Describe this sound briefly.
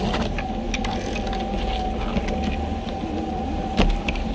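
G-scale LGB model train running along garden-railway track, heard from on board: a steady motor-and-gear whine with a slight waver over the rumble of the wheels. Scattered clicks of rail joints and leaves brushing past.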